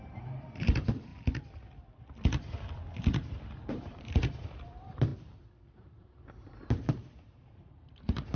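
Aerial firework shells bursting: a run of a dozen or so sharp bangs at irregular intervals, several coming in quick pairs.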